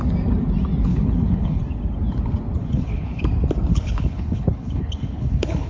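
A few short, sharp knocks of a tennis ball bounced on a hard court, the loudest about three-quarters of the way through, over a steady low rumble.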